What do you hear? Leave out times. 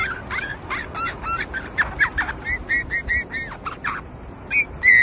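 Small birds calling.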